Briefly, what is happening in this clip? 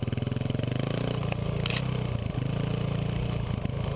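Dirt bike engine running close to the microphone, the KTM 450's single-cylinder four-stroke.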